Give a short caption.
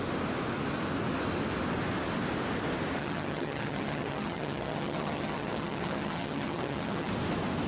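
Ocean surf: waves breaking and washing up the beach in a steady rush.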